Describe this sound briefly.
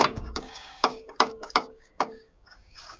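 Ratchet wrench clicking in short irregular runs, with light metallic clinks, as the driveshaft nuts are worked loose while a braced breaker bar holds the shaft from spinning.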